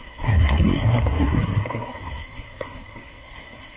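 A diver's exhaled breath bubbling out of the regulator underwater: a gurgling low rumble that starts about half a second in and fades by about two seconds.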